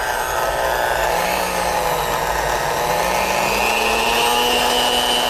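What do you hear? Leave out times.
Electric hand mixer creaming butter with sweetener until light and fluffy, its motor whine wavering in pitch as the beaters work through the mix.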